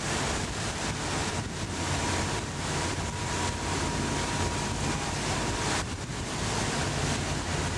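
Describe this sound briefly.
A motorboat's engine drones steadily under way beneath heavy wind noise buffeting the microphone and rushing water.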